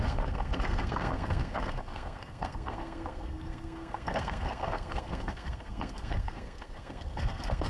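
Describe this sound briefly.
Mountain bike riding fast down rocky singletrack: tyres crunching over loose stones and the bike rattling with frequent sharp clicks and knocks, over a continuous low rumble.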